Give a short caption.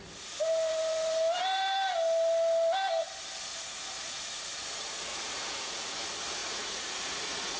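Steam locomotive of the Furka cogwheel steam railway: a steady hiss of steam.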